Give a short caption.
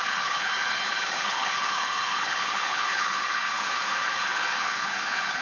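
Kubota compact tractor's diesel engine running steadily under load while pulling a subsoiler shank through soft, wet ground.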